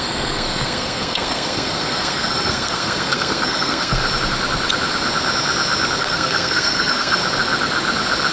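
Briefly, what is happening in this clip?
Forest insects trilling over a steady rush of noise like running stream water.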